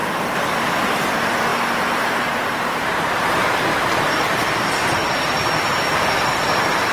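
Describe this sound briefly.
Steady traffic noise of vehicles running past.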